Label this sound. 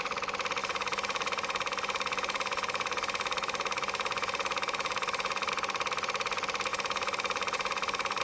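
mechanical hum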